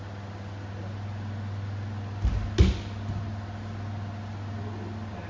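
A judoka thrown onto the tatami: a dull thud about two seconds in, then a sharp slap, the breakfall, a moment later. A steady low hum runs underneath.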